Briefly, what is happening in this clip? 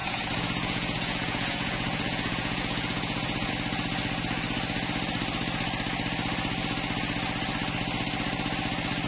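Homemade circular saw bench running steadily, its spinning blade ripping a long wooden board lengthwise with the steady drone of its drive motor underneath.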